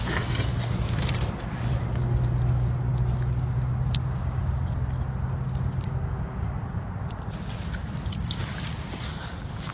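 Low, steady vehicle engine hum that fades out after about six seconds, with dry brush and twigs crackling and rustling close by.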